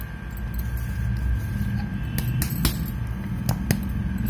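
A few sharp light clinks of a steel bowl and utensil against a ceramic plate, mostly in the second half, over a low steady background hum.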